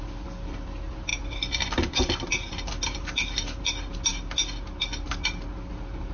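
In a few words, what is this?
chopsticks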